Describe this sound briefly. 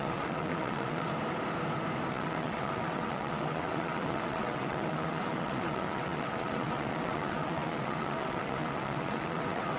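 Met One CNC-1104 condensation nucleus counter running, drawing its sample flow of about 0.1 CFM: a steady mechanical hum with several steady tones from its pump and rear cooling fan.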